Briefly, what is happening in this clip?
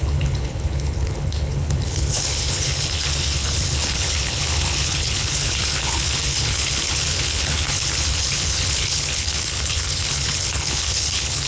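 Garlic cloves sizzling gently in oil in a frying pan.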